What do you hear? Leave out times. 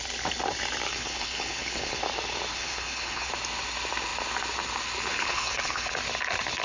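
Ginger ale poured from a can into a plastic cup of ice, fizzing and crackling steadily as the carbonation hits the ice, with small clicks of ice cracking and shifting.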